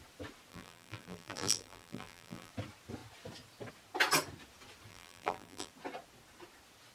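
Footsteps on a wooden floor and tools and a clamp being handled and set down on a wooden bench: a run of light knocks and clicks, with a sharper knock about one and a half seconds in and a longer, louder clatter about four seconds in.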